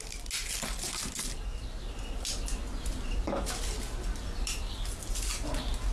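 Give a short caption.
Food-preparation sounds.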